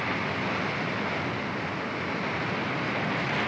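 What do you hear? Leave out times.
Large ocean waves breaking, a loud steady rushing noise of surf and spray.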